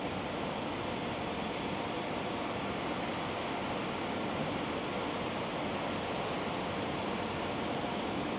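Steady, even rushing ambient noise with no distinct events.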